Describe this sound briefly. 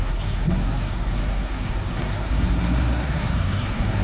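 Heavy diesel engines of a wheel loader and a mud-bogged Mitsubishi Canter truck loaded with oil palm fruit, both working hard as the loader pushes the truck.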